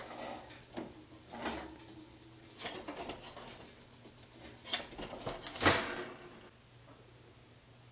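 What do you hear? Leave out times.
Stainless steel oven door being opened and a metal springform cake tin set inside, with a run of small clanks and clicks.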